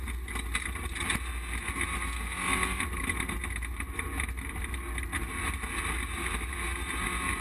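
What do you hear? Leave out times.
Rally car engine driven hard on a special stage, heard from inside the stripped cockpit: the revs climb and fall with the gear changes over a heavy, steady rumble of road and cabin noise.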